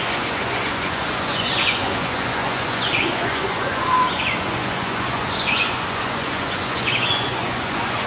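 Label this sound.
animal call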